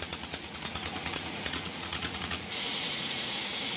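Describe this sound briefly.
Band sawmill running and cutting through a large log: a steady, loud mechanical drone with a hiss from the blade in the wood.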